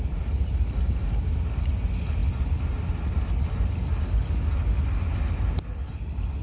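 A work train of rail-carrying flatcars rolling slowly past on new track: a steady rumble of wheels and bogies, with wind on the microphone. A single sharp click about six seconds in.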